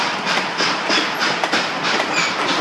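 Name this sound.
train wheels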